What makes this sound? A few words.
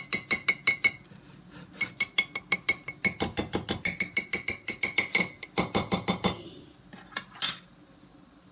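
spoon and mug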